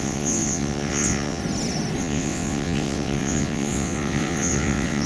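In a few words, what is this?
songbird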